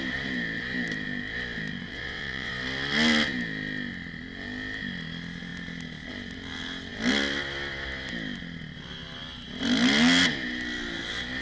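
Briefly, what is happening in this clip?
Kawasaki KX250F dirt bike's four-stroke single-cylinder engine, heard from a helmet camera, revving up and dropping back over and over as the throttle opens and closes on a dirt trail. Several brief louder surges stand out.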